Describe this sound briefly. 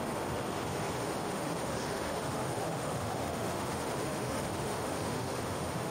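Open-air field ambience.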